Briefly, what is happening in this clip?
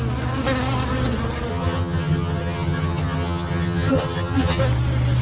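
Honey bees buzzing at the hive entrance: a steady hum, with the drone of single bees flying close rising and falling in pitch as they pass.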